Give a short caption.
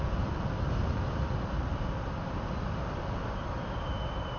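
Mercedes-Benz GenH2 fuel-cell truck driving by on its electric drive: tyre and road noise swells and fades as it passes, with a high whine that slides down in pitch. After a cut, steady rolling noise from the truck with a thin high whine held throughout.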